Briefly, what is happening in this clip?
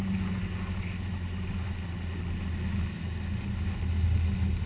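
Boat engine running steadily under way, with rushing wind and water.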